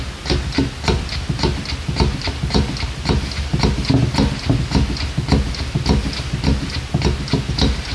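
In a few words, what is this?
perfume spray pump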